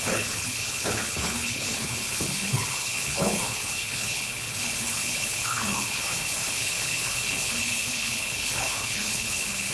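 Steady hiss of room tone and recording noise with a faint high steady tone running through it. In the first few seconds there are a few soft knocks and thumps, one sharper than the rest.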